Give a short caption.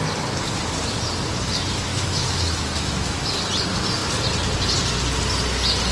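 Outdoor ambience: a steady hiss and low rumble.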